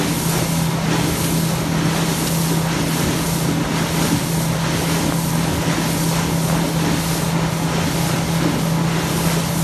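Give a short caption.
Small motorboat underway at a steady speed: its motor runs with a constant low drone, over the rush of wind and water past the hull.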